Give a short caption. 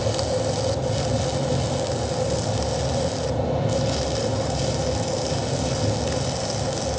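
Stick-welding (SMAW) arc crackling and hissing steadily as a 6011 rod burns along steel plate. The hiss drops out briefly a few times.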